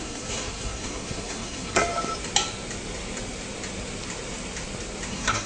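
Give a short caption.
A metal spoon clinking and tapping against a metal baking tray as syrup is spooned over baked pakhlava.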